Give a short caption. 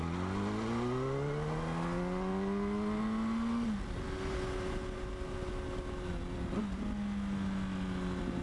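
2006 Yamaha R1 sport bike's inline-four engine pulling hard.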